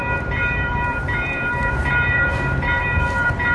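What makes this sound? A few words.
crossing bell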